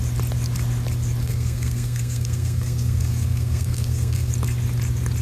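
A mother cat's faint, irregular licking and chewing sounds, small wet clicks, over a steady low hum.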